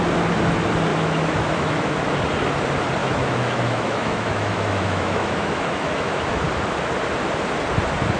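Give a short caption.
Shallow river water rushing steadily over stones in white riffles, an even, unbroken rush.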